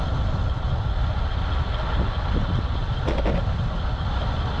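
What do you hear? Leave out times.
Steady wind and road noise from riding a road bike, picked up by the action camera's microphone: a constant low rumble with a few faint ticks.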